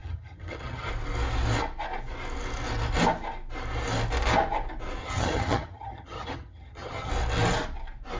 Umeå. Violin makers workshop.
Planing the wood (spruce). Binaural mics.